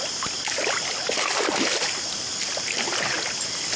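A hooked bass splashing in shallow water at the bank as it is grabbed and lifted out by hand: a run of short, irregular splashes, loudest about one and a half seconds in.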